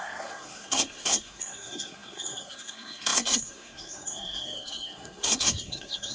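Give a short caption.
Greater yellownape woodpecker pecking and chiselling into dead wood.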